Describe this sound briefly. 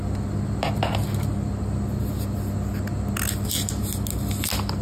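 Small plastic clicks and rubbing as a white plastic laptop power adapter and its folding UK three-pin plug head are handled and the plug head is fitted onto the adapter.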